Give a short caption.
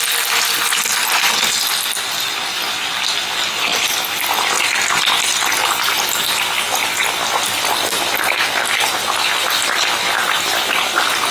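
Corn-starch-coated potato sticks deep-frying in oil at 160°C.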